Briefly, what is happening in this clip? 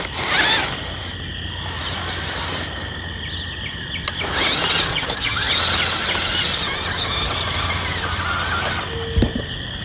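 WPL C14 RC crawler truck driving in high gear: high-pitched whine of its small 360-size electric motor and gearbox, rising and falling with the throttle over grass and gravel.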